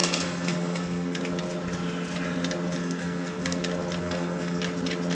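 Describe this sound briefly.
A steady, low hum with several pitched tones runs under handling noises from an oil-burner fuel filter being taken apart.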